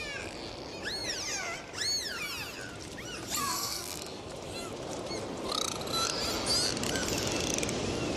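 Dolphins whistling underwater: repeated arching and falling whistles, busier and overlapping in the second half, over a steady rush of water noise.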